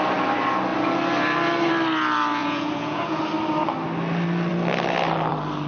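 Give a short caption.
GT race car engines at racing speed, their pitch climbing and dropping with the gear changes as cars come through a corner one after another.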